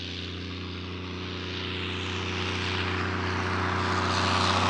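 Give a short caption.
Cummins 6CTA 8.3 straight-six turbo-diesel with a 4-inch straight-pipe exhaust, working under a heavy load, growing steadily louder as it draws near.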